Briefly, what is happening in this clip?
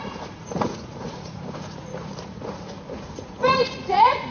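Drawn-out, high-pitched shouted drill commands from a parade commander.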